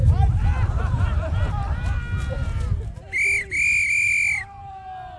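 Referee's whistle blown twice, a short blast and then a longer steady one of about a second, about two-thirds of the way in. Before it, shouting voices over a low rumble.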